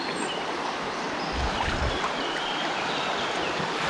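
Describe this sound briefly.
River water rushing steadily over a trout stream.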